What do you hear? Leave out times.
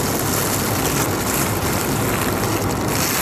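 Steady room noise: an even hiss with a faint low hum, without clear clicks or knocks.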